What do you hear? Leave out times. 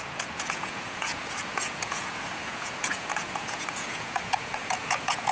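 A spork clinking and scraping against the inside of an aluminium camping pot.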